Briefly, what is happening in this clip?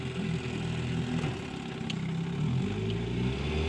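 1964 Evinrude Fisherman 5.5 hp two-stroke twin outboard motor running.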